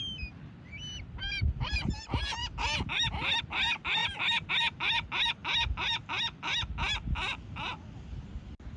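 A gull calling: a few short cries, then a long, even run of about twenty loud repeated cries, roughly three a second, that stops shortly before the end.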